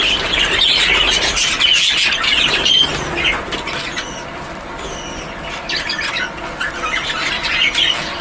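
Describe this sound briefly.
A flock of exhibition budgerigars chattering, a dense run of quick chirps and squawks.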